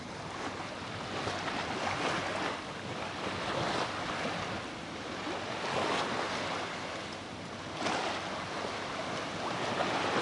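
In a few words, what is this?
waves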